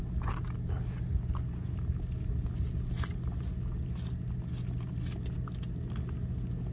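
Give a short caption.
Scattered light clicks and rustles of a thin stick poking and sifting through a pile of small wet fish and shrimp on a woven plastic sack, over a steady low rumble.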